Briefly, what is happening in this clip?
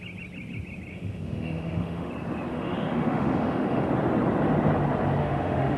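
A car driving up a dirt track, its engine and tyre noise on the rough ground growing louder as it approaches.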